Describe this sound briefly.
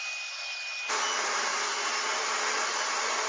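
Woodworking power tools cutting wood in turn: a drill press boring into a board with its motor running steadily.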